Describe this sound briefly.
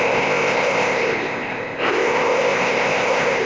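Electric mini food chopper running in repeated pulses as its push-down motor top is pressed and released, chopping green plant matter in a stainless steel bowl.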